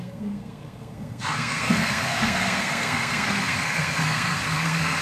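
Kitchen tap running into a container: a steady, even hiss that starts abruptly about one and a half seconds in.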